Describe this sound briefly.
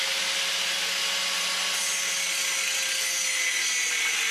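Corded angle grinder starting up and cutting into 1¼-inch steel tubing. The motor's whine rises quickly as it spins up, holds steady under a loud gritty grinding noise.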